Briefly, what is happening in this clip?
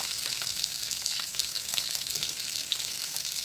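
Daing (salted, sun-dried fish) sizzling and crackling in hot oil in a frying pan.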